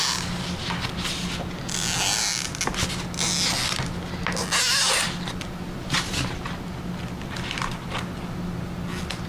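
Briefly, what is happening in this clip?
Scissors cutting through a stencil transfer sheet: a few long cuts.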